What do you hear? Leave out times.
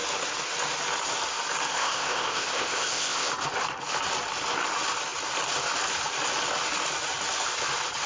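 Tyco Doctor Dreadful Ice Scream Machine, a hand-cranked plastic toy, being turned steadily: an even whirring noise of the crank and drum rolling through the chocolate mixture.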